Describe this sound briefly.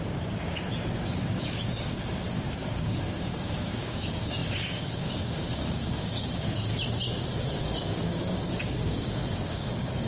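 Insects chirring in one unbroken high-pitched drone, over the faint, steady low rumble of a JetBlue Airbus A320 jet airliner flying high overhead. A few short high chirps break in here and there.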